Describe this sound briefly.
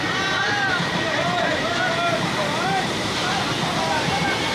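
Players shouting and calling across an outdoor football pitch.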